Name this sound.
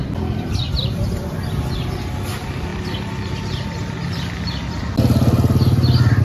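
car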